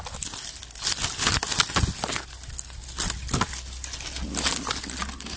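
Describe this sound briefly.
Dry and green oil palm fronds rustling and crackling as a hand pushes through and pulls at them, with irregular sharp snaps of leaflets.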